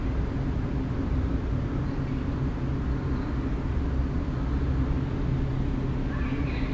velbert, corbystrasse, lüftung der einkaufspassage
stereo okm aufnahme morgens, lüftung und taubenflug
soundmap nrw: social ambiences/ listen to the people - in & outdoor nearfield recording